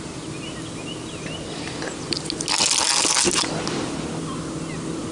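Conventional fishing reel ratcheting briefly while a fish is being played: a burst of rapid clicking about two and a half seconds in. Under it runs a faint steady low hum, with a few small bird chirps in the first half.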